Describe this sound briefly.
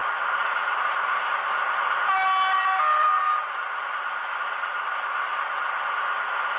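Sound decoder of a Roco H0 model of the ÖBB 2143 diesel locomotive playing the recorded sound of its twelve-cylinder T12c diesel engine running steadily, heard through the model's small loudspeaker.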